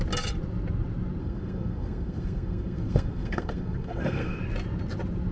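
Short clicks and rustles of plastic food containers and cooking things being handled, over a steady low rumble.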